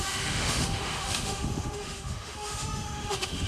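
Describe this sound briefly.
SAB Goblin radio-controlled helicopter flying 3D aerobatics: its rotors whine and swish, the pitch bending up and down and the loudness surging as the blades load and unload through each manoeuvre.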